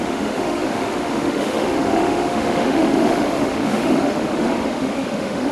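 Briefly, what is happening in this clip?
Bucharest metro train running through the tunnel, heard from inside the car: a steady rumble of wheels and running gear that grows gradually quieter as the train slows.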